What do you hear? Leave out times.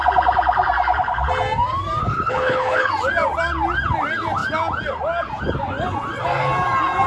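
Garda vehicle siren: a slow wail that falls and rises again.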